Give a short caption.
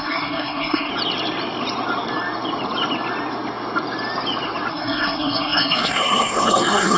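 Birds chirping.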